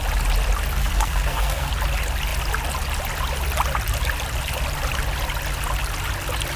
Saint-Aubin-lès-Elbeuf, France - Small river
A small river without name, near the city of Elbeuf.
19 September 2016, 11:45